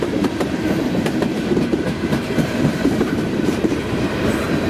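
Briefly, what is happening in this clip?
Freight train cars, covered hoppers, tank cars and an autorack, rolling past close by with a steady rumble of wheels on rail and rapid clacking as the wheels pass over the joints.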